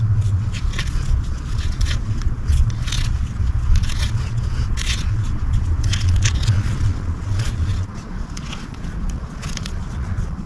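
A knife cutting and carving into a dead-wood pole: irregular short clicks and scraping cuts. Under it runs a low hum that stops about eight seconds in.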